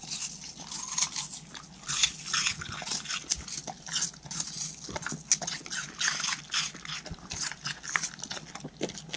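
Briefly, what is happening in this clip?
Two Pembroke Welsh corgis crunching and chewing pieces of raw apple.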